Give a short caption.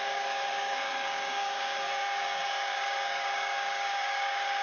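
Cincinnati milling machine's spindle running with a steady whine while a drill bores into the workpiece under flood coolant.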